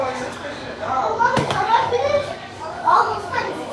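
A child's voice talking and playing, high-pitched and unclear, with a single sharp knock about one and a half seconds in.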